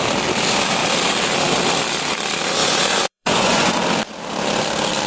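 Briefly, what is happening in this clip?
Several racing karts' single-cylinder Briggs & Stratton flathead engines running hard, the pitch rising and falling as they lap the track.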